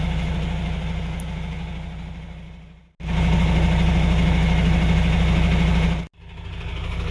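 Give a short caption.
Truck's diesel engine idling with a steady low hum.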